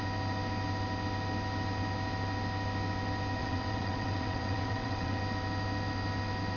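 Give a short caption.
A steady machine drone: a low hum with several constant higher tones over it, unchanging throughout.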